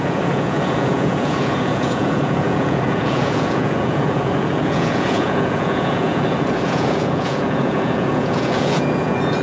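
Steady low rumble of ship engines with the wash of water, broken by a few brief soft swells of hiss.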